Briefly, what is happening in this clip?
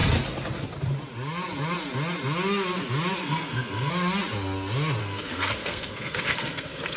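Chainsaw revving up and down as a climber cuts pieces out of a dead oak, with several heavy thuds as cut sections are dropped onto the padded road.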